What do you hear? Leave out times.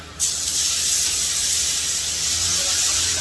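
Eye of round roast sizzling on a very hot, oiled flat-top griddle as it starts to sear.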